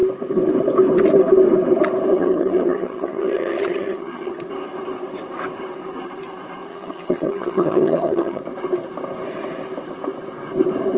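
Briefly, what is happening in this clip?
Scuba diver breathing underwater through a regulator, heard from a camera housing.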